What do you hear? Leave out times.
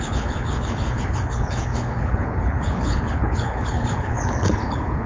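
Small songbirds chirping repeatedly with short, high, falling notes over a steady low background hum.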